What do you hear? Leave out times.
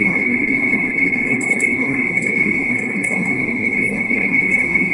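A steady high-pitched tone, like an electrical whine, sits over faint, irregular scratching of a Linc Oilflo ballpoint pen writing on notebook paper.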